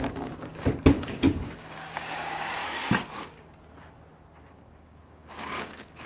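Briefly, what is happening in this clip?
Plastic wrapping rustling and cardboard scraping as a plastic-wrapped benchtop belt and disc sander is pulled out of its shipping box, in irregular spells with a few sharp knocks.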